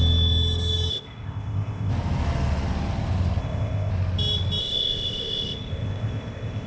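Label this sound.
car horn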